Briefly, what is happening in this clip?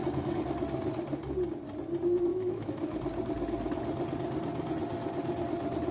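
Electric sewing machine running steadily as it stitches the hem of flannel pyjama shorts.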